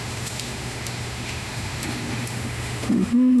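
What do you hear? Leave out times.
Steady rain falling on a wet tiled courtyard: an even hiss with scattered drips.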